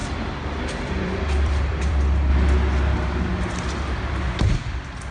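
A car door shut with a single sharp slam about four and a half seconds in, preceded by a low rumble and a few faint clicks.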